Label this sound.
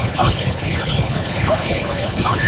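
horse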